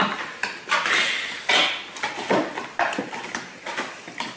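Scattered light clicks and knocks of cardboard nugget boxes and small plastic sauce cups being handled and set down on a table, about one every half second to second.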